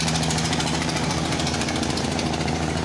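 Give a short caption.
Diesel engines of a large river passenger launch running as it pulls away, a steady low drone.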